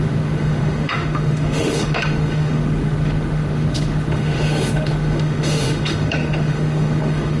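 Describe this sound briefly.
Chopsticks clicking and scraping against a plate and bowl while braised fish is picked apart and eaten, with mouth sounds of eating.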